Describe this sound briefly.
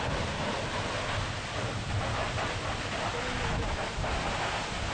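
Waterfall falling into its plunge pool: a steady, unbroken rush of water.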